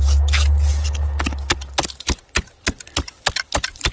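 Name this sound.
ice chipping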